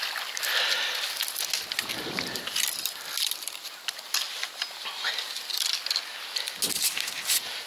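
Rustling and scattered clicks of camouflage netting and clothing rubbing against the camera and bare branches, with two low thumps about one and a half and six and a half seconds in.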